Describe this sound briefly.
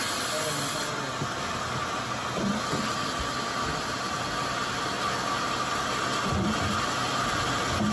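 Large sawmill band saw running steadily.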